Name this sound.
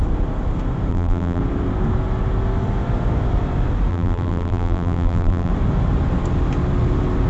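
car engine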